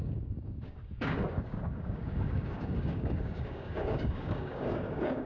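Plow truck's engine running under a heavy, gusty rumble of wind buffeting the microphone, with a sharp clunk about a second in.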